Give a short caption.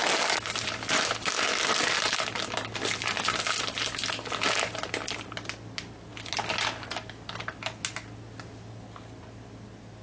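Plastic zip bag crinkling as crumbly ramen noodle dough is packed into it and kneaded through the plastic. A few short rustles come first.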